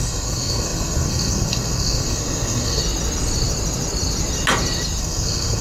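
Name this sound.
cricket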